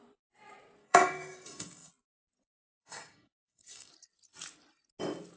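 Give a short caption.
Stainless-steel bowls clanking.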